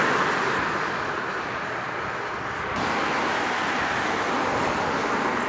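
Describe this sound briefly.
Lockheed C-5M Super Galaxy's four turbofan engines on landing approach.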